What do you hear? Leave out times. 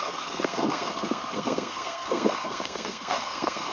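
Wood lathe running while a hand-held turning tool cuts a spinning glued-up segmented wood blank: a steady whine under a scraping hiss, with many small ticks as chips come off.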